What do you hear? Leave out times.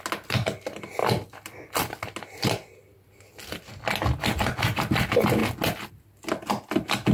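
Foamy slime mixed with shaving foam being squeezed, kneaded and pulled apart by hand: wet crackling, popping and tearing sounds.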